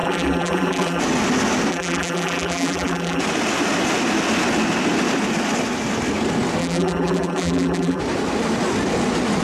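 Home-built rail trolley's steel wheels rolling and clattering along old narrow-gauge track, a steady loud rumble and rattle heard from on board.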